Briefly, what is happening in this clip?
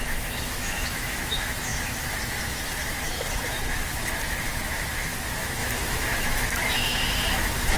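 A fishing reel cast and retrieve.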